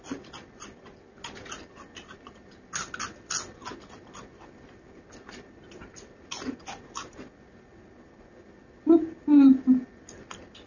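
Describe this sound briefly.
Close-up chewing of crunchy fried snacks, Taka Tak corn sticks and potato chips.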